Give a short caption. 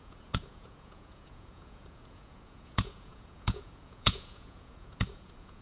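Hatchet chopping a branch held across a wooden chopping block.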